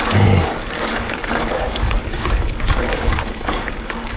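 Mountain bike riding over a rocky line: tyres crunching over stones and the bike rattling, with many sharp clicks and knocks, picked up by a chest-mounted camera. A brief low thud about half a second in is the loudest moment.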